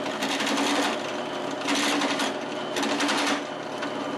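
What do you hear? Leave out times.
Scattered metallic clicks and knocks as a chamfering bit is fitted in the drill press.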